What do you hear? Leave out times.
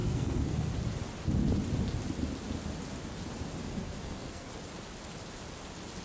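Thunderstorm: steady rain with several rolls of thunder.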